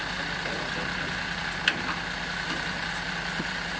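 Flatbed tow truck's engine running steadily at idle with a low hum, a single short click about two seconds in.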